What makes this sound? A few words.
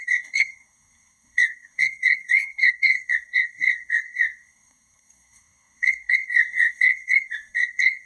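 cockatiel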